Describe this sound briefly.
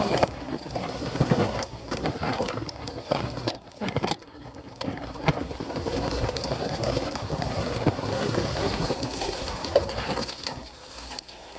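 Cyclocross bike ridden over bumpy grass and dirt, with an on-bike camera's microphone picking up an uneven rumble, rattling knocks from the bike and wind buffeting.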